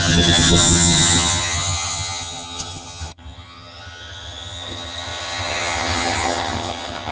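Electric motors of two radio-controlled racing cars, including a Traxxas Slash, whining and rising in pitch as they accelerate hard, over a low rumble. The sound cuts off abruptly about three seconds in, then the whine swells and fades again as the cars pass by.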